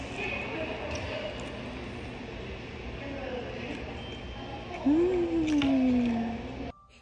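A woman's long, falling "hmm" of enjoyment while eating a glazed doughnut, over steady background room noise with a few faint clicks.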